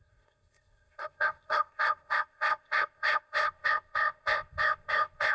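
A long, evenly paced series of turkey yelps: about sixteen loud, rasping notes at roughly three a second, starting a little over a second in.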